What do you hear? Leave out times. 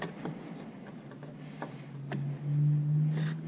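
Hands pressing a plastic frunk trim cover down on a Tesla Model S and pushing its push-clip fasteners into their holes: scattered clicks, taps and rubbing.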